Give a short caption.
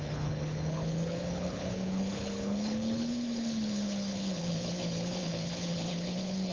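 Dodge Ram diesel pickup pulling a sled at full throttle.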